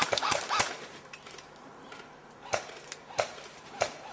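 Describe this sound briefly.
Airsoft guns firing on full auto: several bursts of very rapid clicking shots, with short pauses between them.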